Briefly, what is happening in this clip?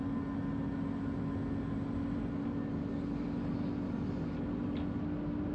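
Excavator's diesel engine running steadily.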